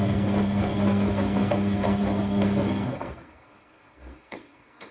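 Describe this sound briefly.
Front-loading washing machine running its wash cycle: the drum motor hums steadily as the drum tumbles the wet laundry.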